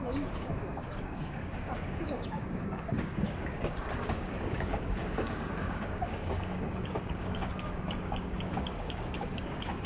Kunkel Lake, Ouabache State Park, Bluffton, IN, USA - Sounds from the beach, a paddleboat, and a cicada, Ouabache State Park, Bluffton, IN 46714, USA
Sounds from the beach, a paddleboat, and a cicada at Ouabache State Park. Recorded at an Arts in the Parks Soundscape workshop at Ouabache State Park, Bluffton, IN. Sponsored by the Indiana Arts Commission and the Indiana Department of Natural Resources.
Indiana, USA, 21 July